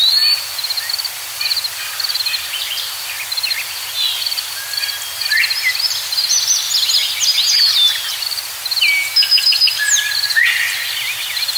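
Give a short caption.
Small birds chirping and singing: many short chirps, trills and quick rising and falling whistles overlapping throughout, over a low steady hum.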